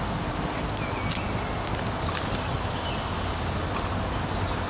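Small tinder fire, lit from fine steel wool, burning and crackling, with a few sharp pops, the loudest about one and a half seconds in, over a steady outdoor hiss.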